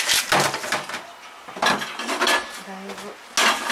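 Kitchen clatter at a stainless-steel sink: a head of cabbage and small kitchen items handled and knocked about, in three short bursts of knocks and rustles.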